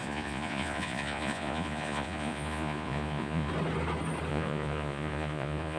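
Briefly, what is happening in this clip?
A motor running steadily with a low, even hum, under a constant rushing noise.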